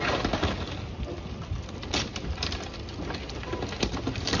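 An excavator bucket tears into a building's wooden roof framing, with wood cracking and splintering in many close, sharp crunches. The excavator's engine runs steadily underneath.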